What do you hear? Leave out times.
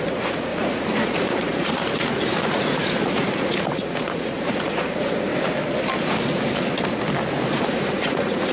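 Footsteps of a group walking on a dirt and gravel path: many irregular crunching steps over a steady noisy background.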